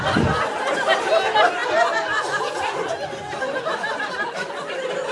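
Audience laughing after a punchline, the laughter slowly dying away.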